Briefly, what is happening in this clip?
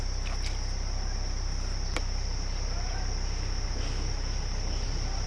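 Insects in the surrounding forest keeping up a steady, high-pitched continuous chirring over a low, steady background rumble, with a few faint clicks.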